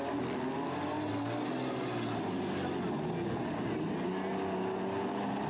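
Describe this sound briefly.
Several mini truck and small SUV engines in a demolition derby revving hard, their pitch rising and falling as the wheels spin in the dirt.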